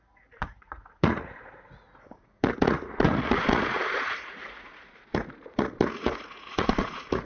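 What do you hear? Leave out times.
Aerial fireworks going off.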